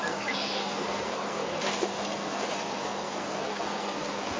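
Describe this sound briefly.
Steady rushing of a river's current flowing past a wading angler, with a faint even hum beneath it.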